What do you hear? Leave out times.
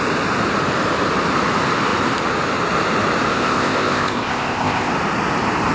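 A swollen, muddy river in flood rushing over rocks: a steady, unbroken rush of water noise.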